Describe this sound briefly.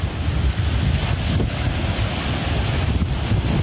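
Strong wind buffeting the microphone in a continuous low rumble, over the rushing of small waves breaking on a lagoon shore.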